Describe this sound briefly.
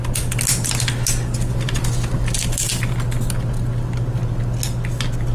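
Scattered small clicks and rustles of a 35mm film leader being handled and threaded into the take-up spool of an SLR with its back open, over a steady low hum.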